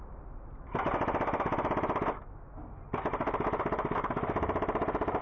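Airsoft gun firing rapid full-auto bursts close by: one of about a second and a half starting half a second in, a longer one of about two and a half seconds, and another starting just at the end.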